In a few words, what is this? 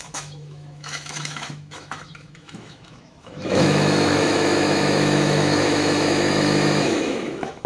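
pressure washer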